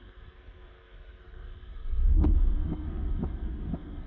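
Sound-design layers made from a struck five-gallon water jug, pitched down with added sub bass. A reversed swell rises into a deep, heavy boom about halfway through, followed by a rhythmic pattern of sharp taps about half a second apart.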